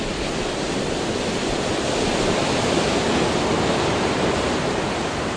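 Ocean surf: a steady rushing wash of waves that swells a little midway.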